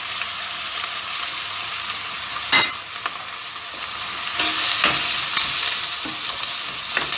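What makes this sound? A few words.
frying vegetables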